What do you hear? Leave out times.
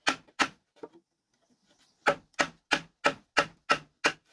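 A cutting tool chopping into a wooden pole.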